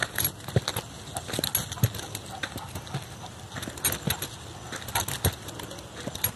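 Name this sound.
footsteps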